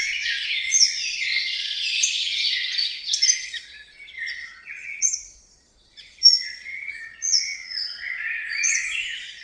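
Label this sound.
bird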